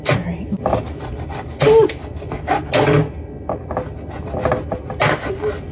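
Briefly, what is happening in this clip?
Kitchen knife slicing through a log of shortbread cookie dough and knocking down onto a plastic cutting board, a series of irregular sharp knocks.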